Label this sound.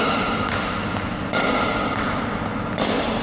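badminton racket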